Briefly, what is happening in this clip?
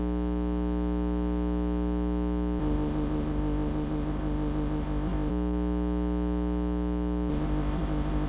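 Steady electrical mains hum with a buzzy stack of overtones, unchanging throughout, over faint tape hiss.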